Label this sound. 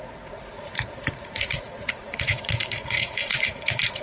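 pry tool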